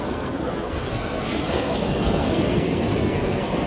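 Ocean surf washing onto the beach with wind buffeting the microphone: a steady rushing noise.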